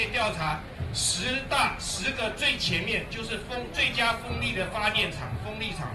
Antinuclear Civic Forum, Sony PCM D50 + Soundman OKM II
台北市 (Taipei City), 中華民國, 24 May 2013, ~20:00